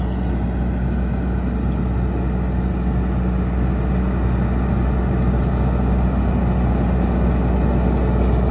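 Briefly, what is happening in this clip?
Fendt 412 tractor's diesel engine running steadily under load while a Claas Rollant 255 round baler works behind it, its pickup and bale chamber turning as it gathers hay windrows into a round bale.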